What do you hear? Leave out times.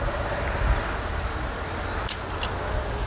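Hand pruning shears snipping grapevine canes.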